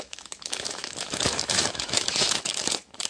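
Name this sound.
plastic bag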